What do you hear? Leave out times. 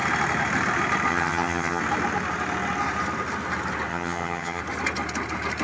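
Farm tractor's diesel engine running steadily under load as it pulls a disc furrowing implement through the soil.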